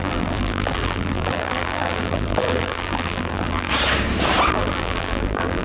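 Foam carpet underlay being handled and laid on the floor: rustling and swishing of the foam sheet, with a few short knocks and clicks, over a steady low hum.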